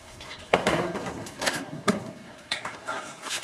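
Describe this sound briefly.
Loose stone and rubble being scraped and knocked out from around a steel girder set in a stone wall: irregular clinks and knocks of stone on stone and steel, with several short gritty scrapes.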